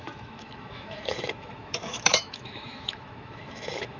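Metal spoon clinking and scraping against a stainless steel bowl of rice: a few separate clinks, the sharpest about two seconds in.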